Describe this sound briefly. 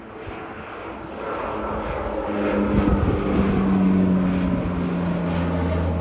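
Saab 340B turboprop airliner taking off and climbing out, its two General Electric CT7 turboprop engines and propellers droning at take-off power.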